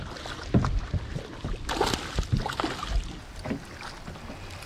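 Water splashing and sloshing at the side of a boat as a small hooked snook is reeled in, with irregular sharp splashes and knocks.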